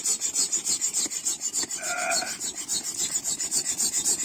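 Air blown through a hose into glowing campfire embers to fan them, a loud rasping hiss with a fast, even pulsing, as sparks fly up from the coals.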